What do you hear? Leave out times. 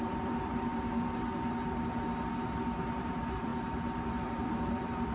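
Steady cabin drone of an Airbus A320neo standing on the ground with its engines idling: an even rush of noise with a constant high whine and a low hum.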